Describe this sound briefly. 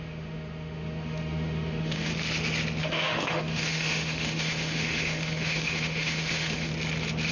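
Clear plastic bag crinkling and rustling as a tweeter is unwrapped from it, with a few sharper clicks along the way. A steady low hum runs underneath.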